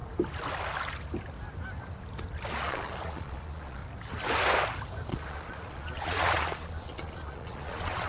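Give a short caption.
Lakeside ambience.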